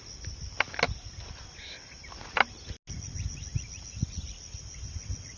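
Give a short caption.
A steady high-pitched drone of insects runs throughout. Scattered sharp clicks and some low rumbling bumps sit over it.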